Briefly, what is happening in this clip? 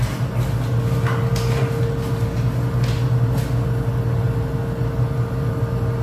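Steady low hum of a kitchen with a gas stove burner lit under a pan of simmering cornstarch gravy, with a faint steady tone over it and a few faint ticks.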